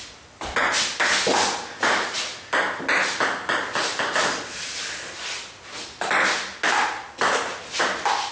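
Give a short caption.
Table tennis ball clicking back and forth off paddles and the table in a long, quick rally. A few scattered hits come first.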